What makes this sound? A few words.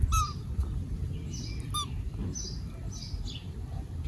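bird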